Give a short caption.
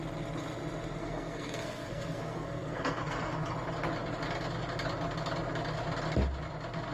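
Drill press motor running steadily with a low hum while the bit is fed down to bore holes in wood.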